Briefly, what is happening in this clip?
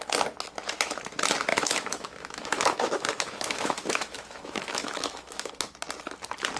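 Plastic snack wrappers crinkling as they are handled and pulled from a packed plastic stocking, in irregular bursts with short pauses.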